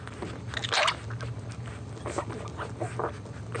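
Newborn Boxer puppies nursing: wet suckling and smacking noises with short, scattered squeaks and whimpers, one louder cry about a second in.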